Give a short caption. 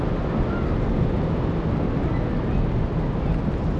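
Wind buffeting the camera's microphone as a steady low rumbling noise, over the tyres of a bike rolling along wooden pier planks.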